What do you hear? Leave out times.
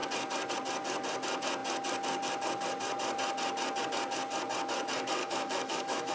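Metal lathe running under load, its tool taking a rough turning cut along a cast-iron engine column: a steady high whine over a fast, even clatter.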